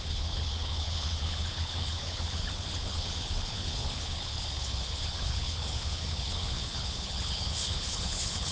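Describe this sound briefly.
Wind rumbling on the microphone over a steady high insect drone, with no clear hoofbeats.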